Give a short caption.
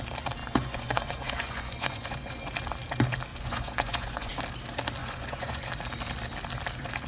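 Thick corn-and-coconut pudding simmering in a pot.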